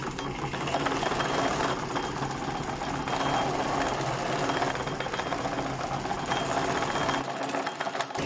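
Rubber wheel of a 3D-printed model-jet main landing gear spinning fast against a motor-driven wooden roller under a 1 kg load: a steady mechanical running and rolling noise with a low hum.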